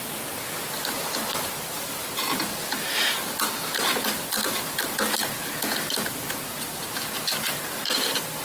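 Irregular light clicks and taps of a screwdriver and small screws against the plastic housing and new PC board of a solar electric fence energiser, as the board is screwed in.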